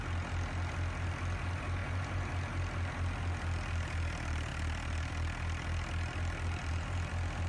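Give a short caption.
New Holland Al-Ghazi 65 hp tractor's diesel engine running steadily under load, powering a wheat thresher through its PTO shaft, with a low, even engine beat under the thresher's noise.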